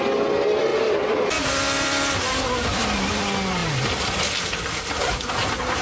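GP2 single-seater race car engines running at high revs. Then one car's engine note falls steadily in pitch over about two and a half seconds as it slows, followed by irregular knocks and clicks as it runs off the track.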